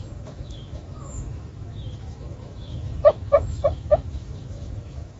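Southern red-billed hornbill giving a short series of four quick clucks, a little past halfway.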